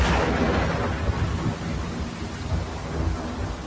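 Intro of a sped-up hip hop track: a low rumble and hiss like thunder and rain, starting abruptly and slowly fading.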